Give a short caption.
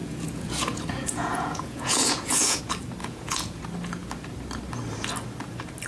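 Close-up chewing of strawberry cheesecake with a graham-cracker crust: soft, wet mouth sounds with many small clicks.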